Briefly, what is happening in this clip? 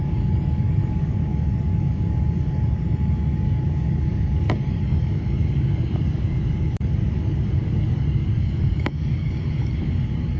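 Boeing 787-8 cabin noise in flight on approach: a steady, loud roar of airflow and engines with a deep rumble.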